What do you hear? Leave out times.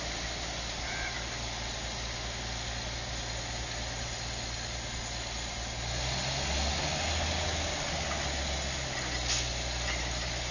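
Heavy diesel engines of a DTH borewell drilling rig and its compressor truck running steadily, over a constant rushing hiss of air and water blowing out of the borehole.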